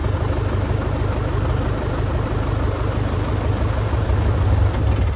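CubCrafters Carbon Cub EX's propeller engine idling on the ground, a steady low drone that swells slightly near the end and then starts to die away as the engine is shut down.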